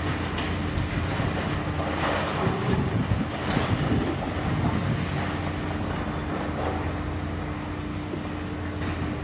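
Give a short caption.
Demolition excavator's engine and hydraulics running with a steady drone, while its steel jaw attachment crunches, scrapes and tears at twisted steel framing and cables.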